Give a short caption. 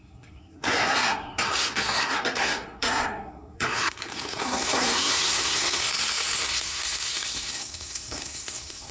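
Frozen steak fries on an oiled, hot Camp Chef Gridiron steel griddle top.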